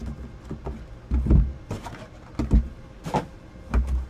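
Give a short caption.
Cardboard trading-card packs and their box being handled on a desk as the box is opened: a string of light knocks and taps with some rustling.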